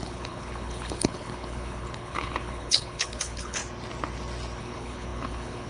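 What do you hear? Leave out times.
Someone chewing a dried, crunchy scorpion with the mouth, making scattered small crunches and clicks at irregular intervals over a steady low hum.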